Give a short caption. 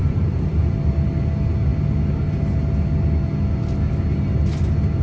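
Boeing 787-8 cabin sound during climb-out after takeoff.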